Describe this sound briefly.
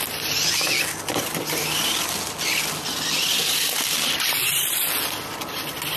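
Mini-Z 4WD RC car driving over stone paving slabs: its small electric drivetrain whirring and the NinjaFlex spiked tyres scrabbling on the stone, with scattered clicks and knocks. It swells and fades several times as the car comes near and goes away.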